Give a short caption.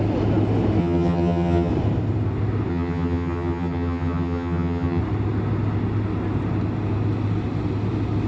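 Cabin noise of a Boeing 747-400 taxiing, heard from a seat over the wing.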